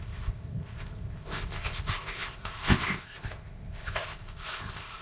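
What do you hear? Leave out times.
A polystyrene foam shipping case being opened and handled: irregular scrapes and rubs of foam on foam as the lid comes off and the tray is pulled out, with crinkling of the plastic wrap around the figure.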